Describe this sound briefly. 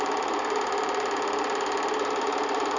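An 8mm film projector running steadily, a constant mechanical whir.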